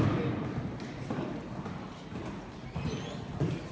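Horse's hoofbeats thudding irregularly on soft sand arena footing as it canters a jumping course, with a louder thump at the very start.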